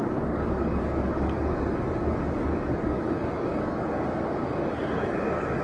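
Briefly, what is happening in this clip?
Steady engine and road rumble of a large vehicle, heard from inside as it drives through city traffic.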